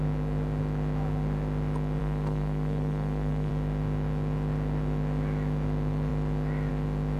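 Steady electrical mains hum in the recording, a constant low buzz with several overtones, with a few faint ticks.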